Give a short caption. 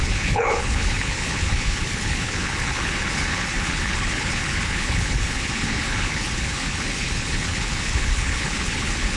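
Steady rain falling on garden foliage, a continuous even hiss.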